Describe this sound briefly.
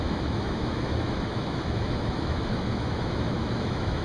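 Steady rush of a mountain stream running over rocks and a small waterfall, an even roar of water that does not change.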